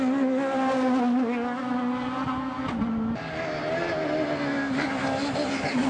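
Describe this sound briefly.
Rally car engines revving hard on a tarmac special stage, the pitch climbing and dropping back repeatedly as the drivers change gear, in several short passes cut one after another.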